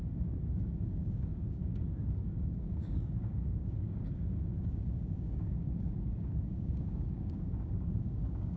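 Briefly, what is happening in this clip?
Steady low rumble inside the cabin of an Airbus A330-300 on approach with its flaps extended: engine and airflow noise.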